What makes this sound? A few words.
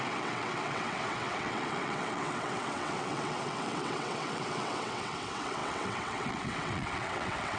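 waterfall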